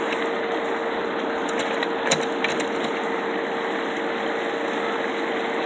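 A steady mechanical hum, like a motor or pump running, with a constant tone under an even noise and a brief sharp click a little over two seconds in.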